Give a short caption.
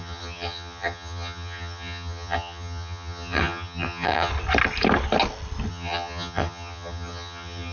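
Diagonal side cutters snipping off the excess component leads on a kit circuit board.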